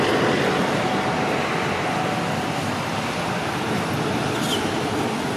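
Steady outdoor background noise with no clear events, and a brief high falling squeak about four and a half seconds in.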